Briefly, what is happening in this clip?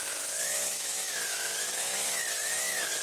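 String trimmer with a four-stroke Honda GX50-clone engine running at high throttle, its pitch wavering up and down as the line cuts through grass and brush.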